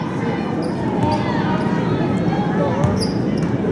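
Basketball dribbled on a hardwood gym floor under a steady murmur of crowd voices, with a brief high squeak about three seconds in.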